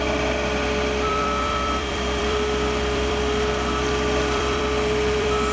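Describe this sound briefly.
A John Deere 320 skid steer loader's diesel engine running steadily under load while it pushes snow, heard from inside the cab.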